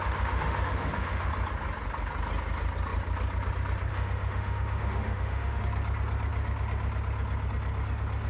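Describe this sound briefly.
Belarus tractor's diesel engine running.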